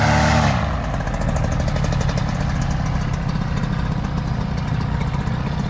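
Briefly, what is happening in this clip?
Paramotor engine and propeller running in flight, its pitch rising and falling again and again with the throttle.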